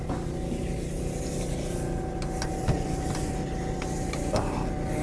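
A vehicle engine running steadily nearby: a low rumble with a steady hum tone over it, and a few short light clicks and knocks.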